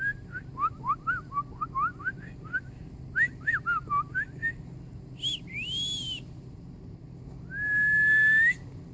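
A person whistling to call the dogs: a quick run of short chirpy notes, then one rising-and-falling whistle, then a long steady whistle that lifts in pitch at its end, the loudest of them.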